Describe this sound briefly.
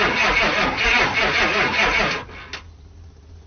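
1989 Chevrolet G20's 6.2-litre diesel V8 being cranked over in quick, even pulses.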